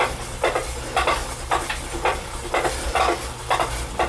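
Tacx Neo 2 smart trainer running its cobblestone road-feel simulation. A steady low hum runs under regular knocks about twice a second as the trainer's electromagnets jolt the bike and the iPad mounted on it.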